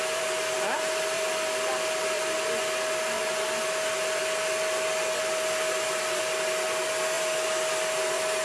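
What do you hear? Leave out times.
Vacuum cleaner running steadily, its motor giving a constant high whine over a loud rush of air as the hose nozzle sucks at the hair on his head.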